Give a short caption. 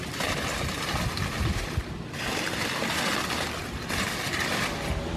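Dry banana leaves crackling and rustling as they are gathered and piled by hand, in uneven spells with short lulls.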